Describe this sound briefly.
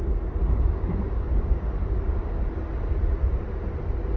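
Light rail car running, heard from inside the passenger cabin: a steady low rumble of wheels on the rails and running gear, with a few faint steady tones above it.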